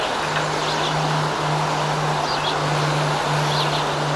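Steady rush of a shallow river flowing around the wading angler, under a steady low hum that drops out briefly a few times. Faint short bird chirps come through now and then.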